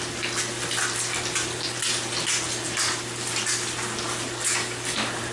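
A litter of three-week-old Labrador retriever puppies lapping and slurping gruel from shallow pans: many quick, irregular wet smacks and clicks.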